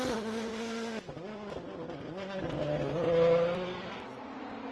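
Turbocharged four-cylinder engine of a World Rally Car at full throttle on a gravel stage. After a cut about a second in, the engine note drops and climbs through gear changes and is loudest about three and a half seconds in, then fades.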